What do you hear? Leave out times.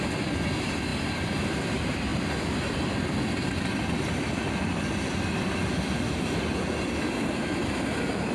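Freight train's covered hopper and tank cars rolling past at a grade crossing: a loud, steady rumble of steel wheels running on the rails.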